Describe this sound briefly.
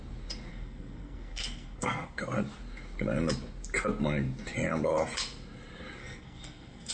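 A knife cutting and plastic shrink-wrap being picked and peeled off a hot sauce bottle's cap. Scattered sharp clicks and crackles.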